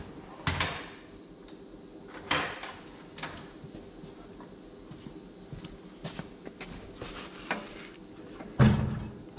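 Scattered knocks and clinks of metal tools being handled. About eight and a half seconds in, a steady run of hammer blows begins, two to three a second, on a steel punch set on the rusted, seized front steering spindle of a John Deere 175 riding mower, driving the spindle down out of the axle.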